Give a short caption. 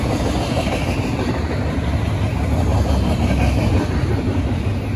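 Double-stack intermodal freight cars of a Norfolk Southern train rolling past, their steel wheels running on the rails in a steady, loud, low noise.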